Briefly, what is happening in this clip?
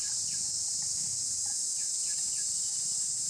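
Steady high-pitched drone of an insect chorus, with scattered short bird chirps over it.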